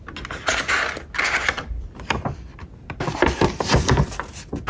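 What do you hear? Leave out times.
Plastic screen-protector kit and its packaging being handled: a rigid plastic installation tray and frame tapped, slid and set down on a tabletop, with crinkling of wrapping and light clicks.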